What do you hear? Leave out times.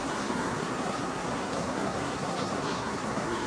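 Steady outdoor ambience of flowing river water.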